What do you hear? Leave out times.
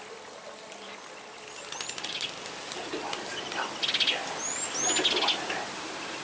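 Wild birds calling: short high chirps that rise or fall, and several quick chattering trills, over a faint outdoor background.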